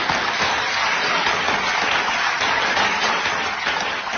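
Studio audience applauding: dense, steady clapping that starts to ease off near the end.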